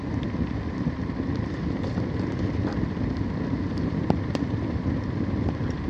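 Wood campfire burning with a steady faint hiss and scattered sharp crackles and pops.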